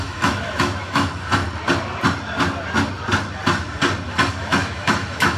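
Dene hand drums beaten together in a steady, even beat of about three strokes a second, the beat for a circle dance.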